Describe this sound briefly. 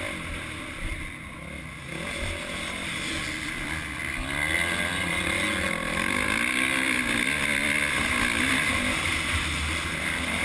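Dirt bike engine heard close up from the bike itself, revving up and down through the throttle over the track, with wind noise.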